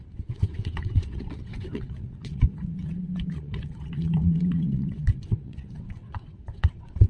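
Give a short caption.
Glue slime being stirred with a plastic spatula in a glass bowl: faint wet, sticky clicks and scraping against the glass.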